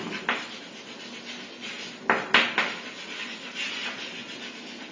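Chalk writing on a chalkboard: sharp taps as the chalk strikes the board, the loudest just after the start and three close together a little past halfway, with scratchy strokes between them.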